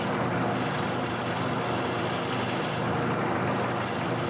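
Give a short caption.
Wood lathe running while a hand-held turning gouge cuts a spinning wooden post: a steady rasping hiss of shavings coming off over the lathe's hum. The cutting breaks off briefly several times as the tool is lifted, leaving the lathe running alone.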